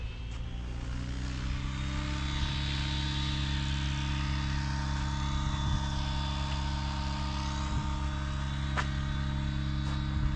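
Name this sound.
battery alarm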